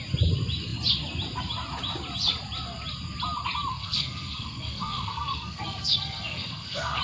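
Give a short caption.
Rural birdsong.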